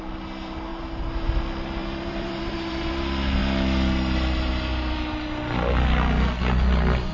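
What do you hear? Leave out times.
Mikado Logo 700 electric radio-controlled helicopter in flight: its rotor and motor whine sweeps up and down in pitch as it passes back and forth.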